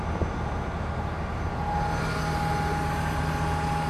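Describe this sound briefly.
Steady engine drone with a constant higher tone running through it.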